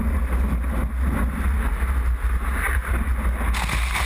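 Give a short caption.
Wind rumbling on the microphone of a camera mounted on a stand-up paddleboard, with water rushing and splashing along the board as it rides the waves; a steady, loud noise.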